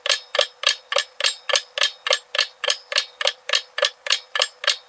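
Clock ticking: a steady, even run of sharp ticks, about three to four a second.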